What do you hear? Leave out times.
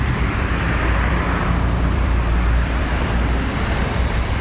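Car engines running in a line-up of parked cars, a loud, steady low rumble with no sudden events.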